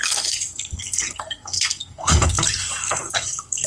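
Seawater splashing and dripping in irregular bursts as a wet fishing net and its float are hauled out of the sea into a small boat.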